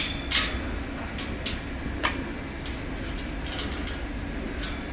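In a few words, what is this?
budgerigar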